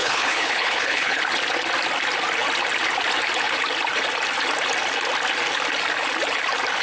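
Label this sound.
stream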